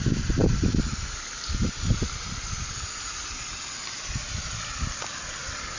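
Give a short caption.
Homemade floating aerator fountain, driven by a salvaged hair-dryer fan motor, spraying water.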